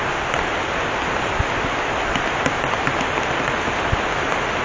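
Steady hiss of forest background picked up by a trail camera's microphone, with a few scattered faint ticks; the sound cuts off abruptly near the end.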